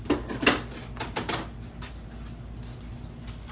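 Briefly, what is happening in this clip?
Kitchen items being put away off-camera: scattered knocks and clicks of things being handled and set down.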